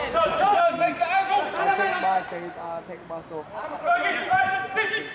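Men's voices calling out to each other during play in a five-a-side football game, with no words coming through clearly.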